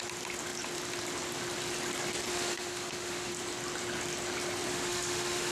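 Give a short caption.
Steady rush of running water in a Japanese garden stream, with a steady hum underneath and a few faint clicks.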